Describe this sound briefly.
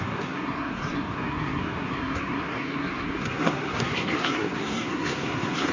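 Tent poles clicking and knocking and tent fabric rustling as a large dome tent is pitched, over a steady outdoor hiss.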